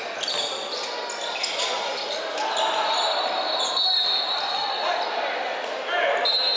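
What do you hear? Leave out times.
Indoor basketball game in a large echoing gym: a basketball bouncing and players and spectators calling out.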